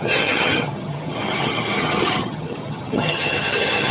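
A man breathing hard through a set of dumbbell biceps curls, blowing out on the lift and breathing in on the way down. There are three heavy breaths: a short loud one, a longer, softer one, then a long loud one near the end.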